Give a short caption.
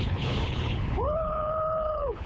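Mountain bike rolling fast down steep rough concrete, with loud rumble from the tyres and wind buffeting the camera microphone.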